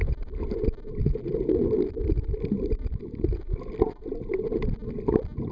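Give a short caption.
Muffled underwater rumble and water movement picked up by a submerged action camera, with irregular dull knocks and bumps as the camera is moved through the water.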